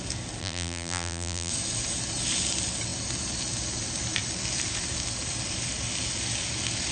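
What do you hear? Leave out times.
Thick slabs of pork belly sizzling on a hot round tabletop grill, a steady hiss of fat frying, with a few light clicks of metal tongs against the meat and grill.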